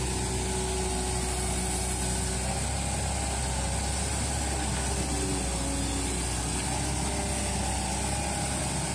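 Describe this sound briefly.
Hitachi hydraulic excavator's diesel engine running steadily while it works, loading earth into a dump truck.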